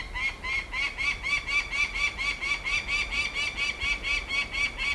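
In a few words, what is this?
falcon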